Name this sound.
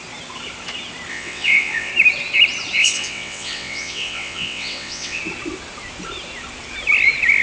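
bird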